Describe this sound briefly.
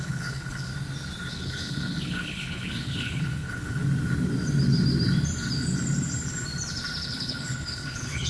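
A songbird singing in three bouts of varied phrases of rapidly repeated high notes, over a steady low background rumble and a faint constant high whine.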